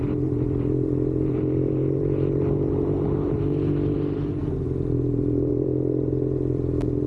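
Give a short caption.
Motorcycle engine running while riding, its pitch mostly steady.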